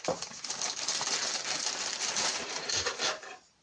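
Clear plastic parts bag rustling and crinkling as it is handled, with a sharp click, the loudest sound, about two and a half seconds in as a part is set down on the bench.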